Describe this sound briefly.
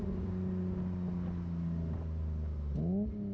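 BMW E30 320i's M20 2.0-litre straight-six engine and Scorpion exhaust on the move, heard from a microphone at the rear bumper.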